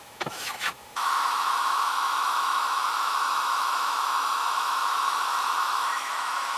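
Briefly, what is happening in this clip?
A few strokes of a hand plane shaving a board edge.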